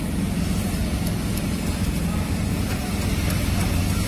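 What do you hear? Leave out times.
Steady whirring rush with a low mains hum, typical of an idling arc-welding machine's transformer and cooling fan.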